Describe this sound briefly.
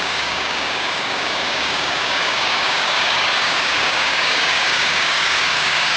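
Four Allison T56 turboprop engines of a Lockheed C-130H Hercules at takeoff power during the takeoff roll: a loud rushing noise over a low propeller drone.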